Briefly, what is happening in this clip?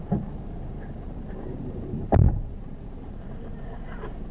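Cabin of a 2017 Daihatsu Ayla 1.0 automatic with its three-cylinder engine running steadily, broken by a few sharp thumps.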